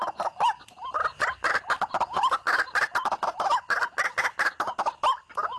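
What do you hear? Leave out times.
White-breasted waterhen calls played as a lure: long runs of rapid, harsh repeated notes, loud and nearly continuous.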